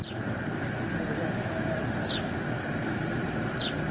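Three short, high, falling bird chirps over a steady background hum and hiss.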